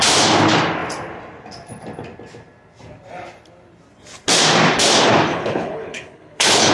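Gunshots at an indoor range, fired in quick pairs about half a second apart: three shots right at the start, two about four and a half seconds in, and two near the end. Each shot rings on in the room.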